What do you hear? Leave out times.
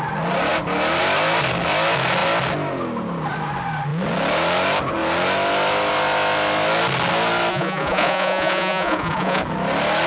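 Supercharged Toyota 1UZ V8 in a drift truck idling.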